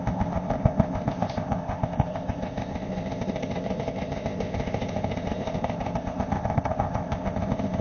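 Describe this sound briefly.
Arctic Cat Jag 440 Deluxe snowmobile's two-stroke engine running steadily.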